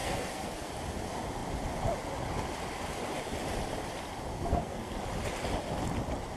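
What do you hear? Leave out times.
Wind buffeting the microphone.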